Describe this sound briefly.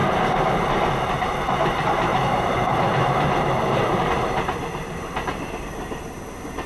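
Mugunghwa-ho passenger train crossing a railway bridge, its wheels clattering over the rail joints.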